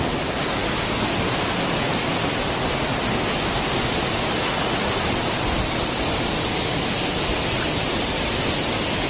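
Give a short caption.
Mountain-stream waterfalls pouring over limestone rocks into pools: a steady, even roar of rushing water.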